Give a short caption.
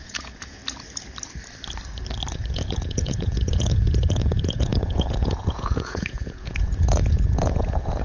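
ASMR mouth sounds close into a condenser microphone: a dense run of wet lip and tongue clicks and smacks.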